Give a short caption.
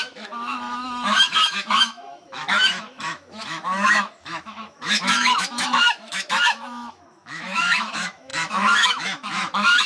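A small flock of domestic geese honking loudly in repeated harsh clusters, several birds calling over one another, with short pauses between bouts.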